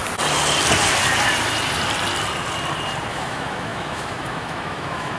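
Outdoor city ambience: a steady background hum of the surroundings. Under half a second in, a sudden hissing whoosh swells up and fades away over the next two seconds or so.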